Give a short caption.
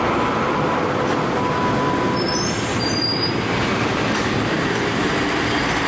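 Road traffic running.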